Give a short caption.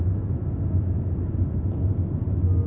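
A steady low rumble with faint high steady tones held above it.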